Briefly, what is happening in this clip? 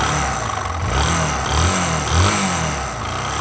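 Bajaj Pulsar NS160's single-cylinder engine revved in about seven throttle blips, its pitch rising and falling with each. It has a bad, harsh noise that the mechanic puts down to poor oil circulation from a failed oil pump, which has left the engine seized and the rocker arms worn.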